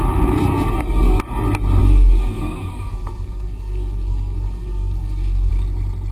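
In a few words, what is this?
UTV engine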